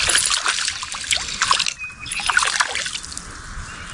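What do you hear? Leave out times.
Water splashing in short bursts as a small hooked bass thrashes at the surface of a pond while being reeled toward a kayak.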